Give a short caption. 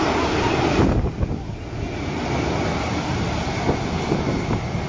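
Formation of Aermacchi MB-339 jet trainers flying overhead, their Rolls-Royce Viper turbojets making loud jet noise.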